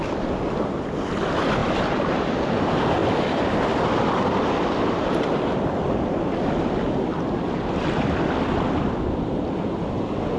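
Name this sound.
surf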